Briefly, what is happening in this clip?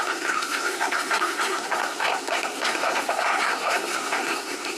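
Plastic spatula stirring and scraping foamy slime (glue, foaming soap and activator) around an enamel bowl, with irregular scrapes and clicks of the spatula against the bowl as the mix thickens into slime.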